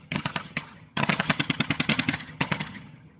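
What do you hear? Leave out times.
Automatic weapons firing blank rounds in bursts of rapid fire.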